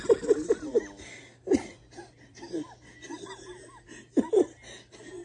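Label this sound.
laughter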